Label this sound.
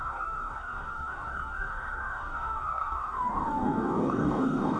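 siren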